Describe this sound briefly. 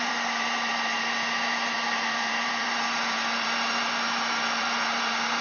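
Harbor Freight heat gun running steadily, a fan whine over a rush of air, as it heats a PVC pipe elbow until the plastic softens.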